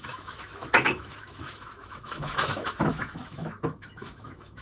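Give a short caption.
Irregular knocks, clicks and clatter of household items being handled at a bathroom sink, including a plastic basin.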